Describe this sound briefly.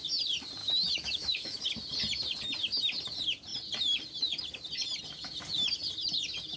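A brood of young chicks peeping all together, a dense, unbroken chorus of short, high, falling cheeps.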